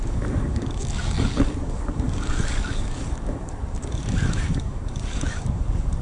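Penn Slammer III spinning reel being wound in against a hooked fish, its gears and line working in repeated short spells, with wind buffeting the microphone.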